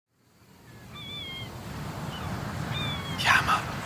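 Opening of a mix intro fading in from silence: a low rumble with a few short, high, thin gliding calls, and a louder rasping burst shortly before the end.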